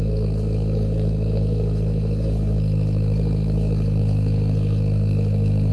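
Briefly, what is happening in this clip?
A 2015+ Subaru WRX's turbocharged 2.0-litre flat-four, breathing through a J-pipe and a Greddy RS catback exhaust, firing on a cold start. It catches.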